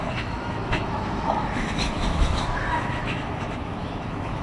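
Yamaha NMAX 155 scooter engine running at low speed over a rough dirt road, with other motorcycles close ahead. A few short knocks sound about a second in and again halfway through.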